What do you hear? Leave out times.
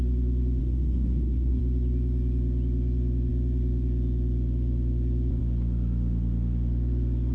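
Infiniti FX35's 3.5-litre V6 idling steadily shortly after a cold start, heard at the tailpipes through an aftermarket exhaust: DC Sports headers, Kinetix high-flow cats and an Invidia Gemini titanium-tip cat-back. A low, even idle note that holds level throughout.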